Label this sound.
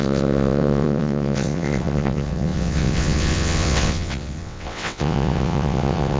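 truck engine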